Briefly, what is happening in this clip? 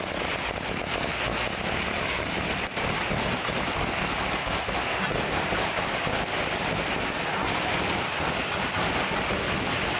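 Firecrackers going off in a continuous rapid crackle, a long run of small bangs without a break.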